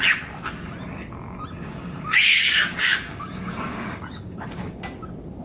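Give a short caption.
Raccoon vocalizing: a series of short high squeals and chitters.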